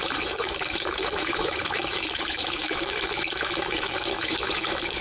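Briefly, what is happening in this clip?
Dolphin-statue pond fountain pouring a thin stream of water into the pond.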